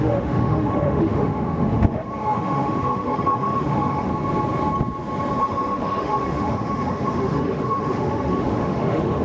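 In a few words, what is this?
siren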